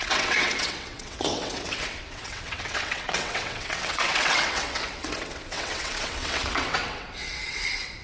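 Plastic film and cardboard packaging crinkling and rustling in irregular crackly bursts as it is pulled off a table leg.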